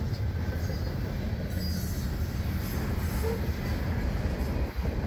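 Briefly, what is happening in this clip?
CSX freight train rolling past: a steady, loud rumble of the cars on the rails.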